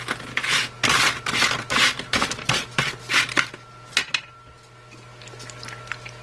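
Seasoning powder being shaken from its packet onto oven crisps on a tray: a run of short, scratchy rustles that stops about three and a half seconds in.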